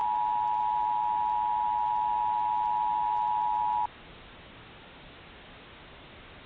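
Emergency Broadcast System attention signal: a loud, steady two-tone alarm that cuts off abruptly almost four seconds in, leaving only a steady hiss.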